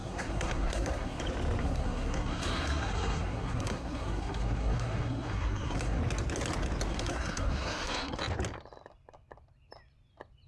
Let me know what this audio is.
Sound effects > Other mechanisms, engines, machines
garage door opening and closing exterior and interior 06262025
garage door opening and closing sounds, exterior and interior.
big, car, close, closing, door, doors, exterior, factory, foley, garage, house, household, huge, industrial, interior, machine, machinery, mech, mechanism, motor, open, opening, recordings, shut, slam, vehicle